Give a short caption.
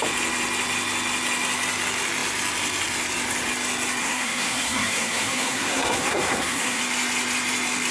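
Bench drill press motor running with a steady hum.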